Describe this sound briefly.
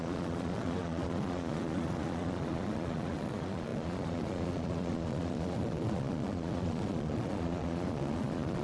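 Small sea waves breaking and washing up a sandy beach: a steady rushing surf with no distinct swells or breaks.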